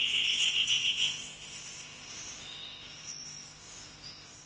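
A high-pitched, rapidly pulsing insect trill that stops about a second in, leaving only faint, scattered high insect chirps.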